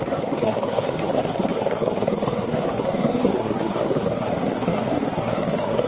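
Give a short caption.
Eurocopter EC145 twin-turbine helicopter running on the ground with its rotors turning: a steady rotor and turbine noise with a thin high turbine whine that stays level throughout.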